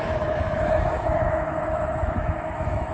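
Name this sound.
engine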